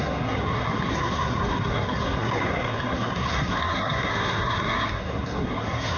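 A heavy truck engine running steadily: a low rumble with a constant high whine over it.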